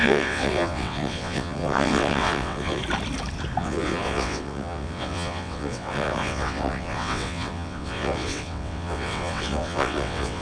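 Water sloshing against a kayak's hull, with wind rumbling on the microphone and scattered light knocks and splashes.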